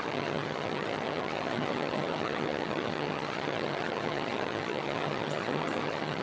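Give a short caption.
Shallow rocky river running over stones: a steady rush of flowing water.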